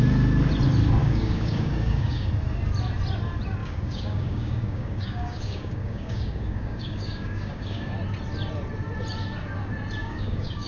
Patmos, Skala, Griechenland - Seitengasse
Sonntag nachmittag, es ist heiss.
Juni 2002
Skala, Greece, 1 June 2002